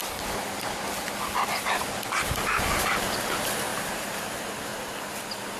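A 14-year-old golden retriever and a 7-week-old beagle puppy play-wrestling, with a quick run of short, high dog yaps and squeaks about one and a half to two and a half seconds in.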